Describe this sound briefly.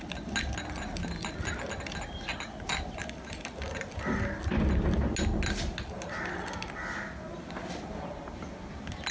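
Fingers mixing neem powder and a little water into a paste in a small white dish: scattered faint clicks and taps of fingers against the dish.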